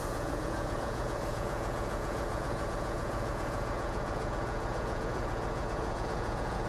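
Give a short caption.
Scania 143M's V8 diesel engine running steadily at a constant speed, powering the loader crane's hydraulics while the cabin is being lifted and set down.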